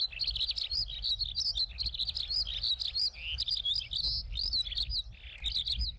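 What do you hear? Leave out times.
A lark singing: a long, unbroken stream of rapid, high twittering and warbling notes, with a low rumble underneath.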